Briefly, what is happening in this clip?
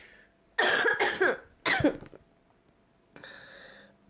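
A woman coughing in repeated fits, several harsh coughs in clusters with short pauses between. The coughing comes from an itchy throat while she is sick.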